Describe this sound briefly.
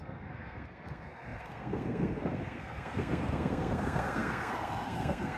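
Outdoor traffic noise.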